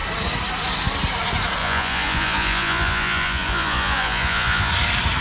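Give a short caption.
Märklin mini-club (Z scale) BR 89 model steam locomotive running laps of a small oval track: its tiny motor whirs and its wheels rattle on the rails.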